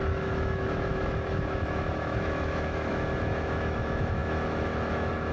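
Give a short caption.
ATV engine running steadily at cruising speed, a constant loud drone.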